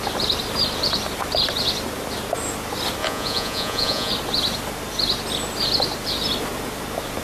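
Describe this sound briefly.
Small birds chirping in the background.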